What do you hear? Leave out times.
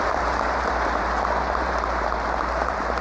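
Audience applauding.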